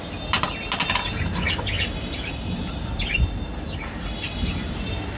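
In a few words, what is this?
foil wrapper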